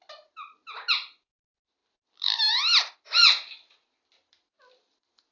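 Alexandrine parakeets calling: a run of short chirps, then two loud screeches about halfway through, each swooping up and down in pitch, and a few faint chirps after.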